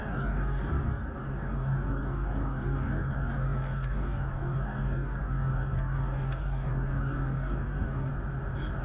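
CNC lathe turning a small part, its spindle and chuck spinning while coolant sprays and splashes through the enclosure. A steady low hum sets in about a second in and drops out near the end, under a few faint ticks.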